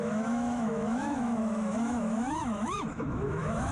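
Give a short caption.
A 5-inch FPV quadcopter's brushless motors (T-Motor F60 Pro IV, 1750 kV) whining steadily, heard from the onboard camera.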